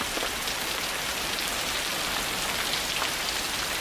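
Rain falling steadily: an even, unbroken hiss.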